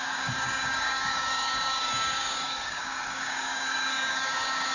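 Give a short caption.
Matrix electric heat gun running steadily, its fan blowing hot air onto a dented plastic canopy panel to soften it.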